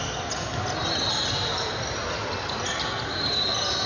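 Basketball game in an echoing gym: the ball bouncing on the hardwood court over a constant din of players and spectators, with two brief high-pitched squeaks, about a second in and again near the end.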